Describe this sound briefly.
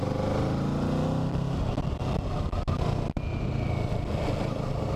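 Kawasaki motorcycle engine running under way through a bend.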